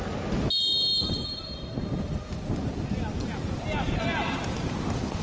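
Referee's pea whistle blown once about half a second in, a short, loud, steady high blast of about half a second that signals the kick-off. Players' voices follow over a steady low rumble.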